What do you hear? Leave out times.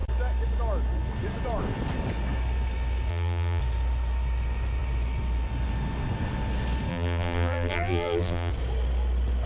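Electric fishing reel winding in a heavy fish from deep water, its motor giving a steady thin whine over a loud low rumble of boat engine and wind on the microphone.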